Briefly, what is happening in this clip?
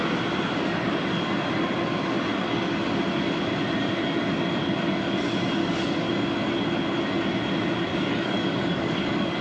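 Steady rail-yard train noise: a constant drone and hum from the standing GG1 electric locomotives and the slowly passing freight train.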